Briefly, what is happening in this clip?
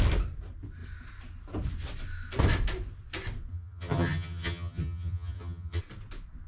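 A series of knocks and thuds as a cut piece is worked into place in a van's upfit.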